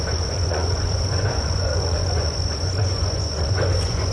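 Insects calling in one steady, unbroken high-pitched tone, over a faint steady low rumble.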